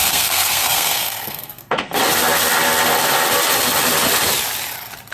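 Cordless power driver running to back out the 10 mm bolts holding the splash cover under the car, in two runs of a few seconds with a short break about one and a half seconds in; it stops about four and a half seconds in.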